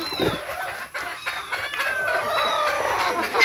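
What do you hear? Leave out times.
Domestic chickens clucking and calling as they feed on a split coconut.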